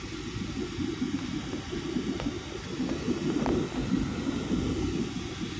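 Steady low rumble of engine and airflow noise inside a jet airliner's cabin during the climb after takeoff. Two faint clicks come in the middle.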